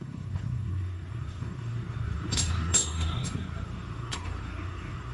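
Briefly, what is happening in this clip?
Metal clicks and clanks of a flywheel puller and socket tools working on a Honda Vario 110's alternator flywheel as it is pulled off the crankshaft.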